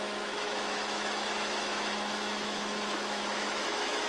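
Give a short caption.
Steady mechanical drone of a ship's machinery, a constant low hum over a wash of wind and sea noise on deck.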